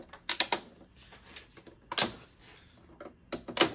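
Plastic latches of a Toshiba LED TV's front frame clicking and snapping loose as the frame is prised up off the panel: a few sharp clicks about half a second in, a louder snap near two seconds, and a quick run of snaps near the end.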